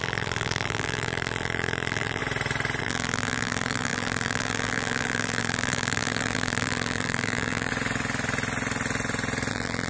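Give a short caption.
Small diesel engine of an irrigation pump set running steadily.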